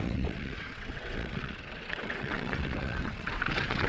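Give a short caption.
Wind buffeting the camera microphone and tyres rolling over a rough dirt trail as a mountain bike is ridden, with faint rattling from the bike.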